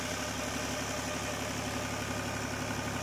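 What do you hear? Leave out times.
Diesel engine of a 2006 New Holland Ghazi 55 hp tractor running steadily at constant speed, driving a tubewell bore pump through a belt pulley.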